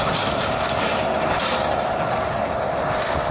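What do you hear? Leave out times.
John Deere 6110 tractor pulling an International Harvester 440 small square baler and a McConnel bale packer while baling straw, with the tractor engine and baler machinery running and occasional sharp knocks and clatter from the baler and packer.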